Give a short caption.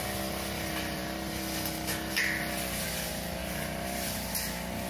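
Two-stroke backpack brush cutter (a 328-type engine driving a long 45 cm blade) running at cutting speed, its engine pitch wavering slightly as the blade works through grass and weeds. Short sharp ticks sound here and there over the steady engine note.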